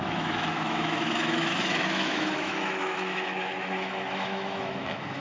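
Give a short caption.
Two high-powered cars accelerating flat out side by side in a roll race, engines under full load.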